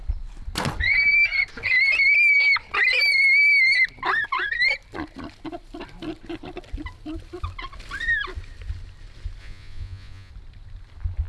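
A sharp crack about half a second in, then a wild hog squealing loudly in a string of high-pitched squeals for several seconds, followed by a run of lower, rapid grunts and one last squeal.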